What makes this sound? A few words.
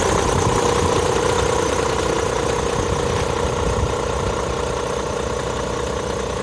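truck engine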